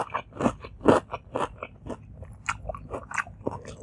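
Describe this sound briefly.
Close-miked chewing of mouthfuls of rice and spicy chicken curry eaten by hand.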